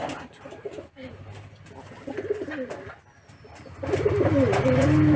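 Pigeon cooing: low, wavering coos, faint at first, then louder and more continuous from about three and a half seconds in.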